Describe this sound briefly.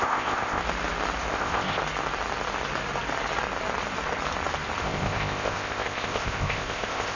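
Heavy typhoon rain falling steadily, a constant even wash of rain noise.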